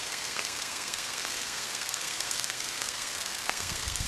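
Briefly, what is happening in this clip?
Steady rain falling on leaves and ground: a continuous hiss with scattered sharp ticks of single drops.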